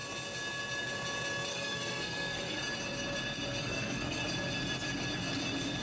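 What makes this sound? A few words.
diesel locomotive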